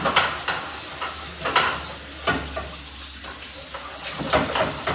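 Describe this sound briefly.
A spoon stirring and scraping eba (garri cassava flakes being worked into a dough) in a pot.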